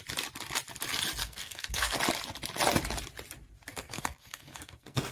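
Foil wrapper of a trading-card pack crinkling as it is torn open by hand: a dense run of crackling that lasts about five seconds, loudest in the middle.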